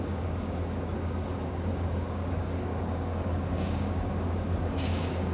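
Diesel engine of a barge-unloading material handler with a clamshell grab, running with a steady low drone. Two short hisses come about three and a half and four and a half seconds in.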